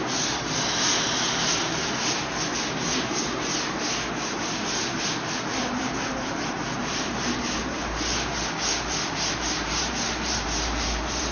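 Chalkboard duster wiping chalk off a chalkboard in quick back-and-forth strokes, about four a second, a steady scrubbing rub.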